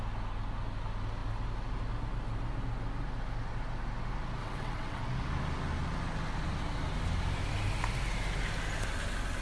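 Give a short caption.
A car engine running with a steady low hum.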